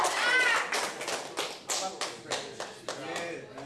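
Scattered hand clapping from a few people: irregular sharp claps for about two and a half seconds, thinning out near the end.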